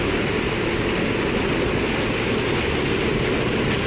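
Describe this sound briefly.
Steady roar of wind and sea surf below a granite sea cliff, an even rushing noise with no distinct events.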